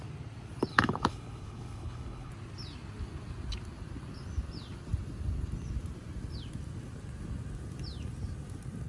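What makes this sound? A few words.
bird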